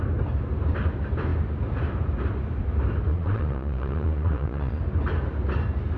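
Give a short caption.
A freight train of empty oil tank cars rolling past at steady speed: a continuous low rumble with repeated wheel clicks over the rails.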